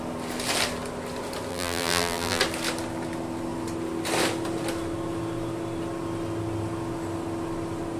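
A steady machine hum whose pitch steps up about two and a half seconds in, with a few brief rustles and knocks over it.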